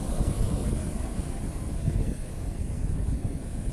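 Wind buffeting the microphone over the steady wash of surf breaking on the beach, a constant rumbling noise with no separate events.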